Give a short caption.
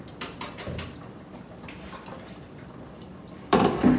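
Kitchen clatter of pots and a metal pot lid.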